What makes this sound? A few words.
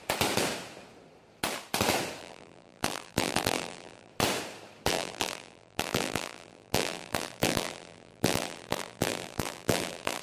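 fireworks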